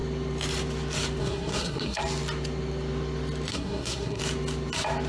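Chef's knife slicing a red onion on a plastic cutting board: irregular knocks of the blade against the board, loudest about two seconds in, with a quick run of knocks near the end, over a faint steady hum.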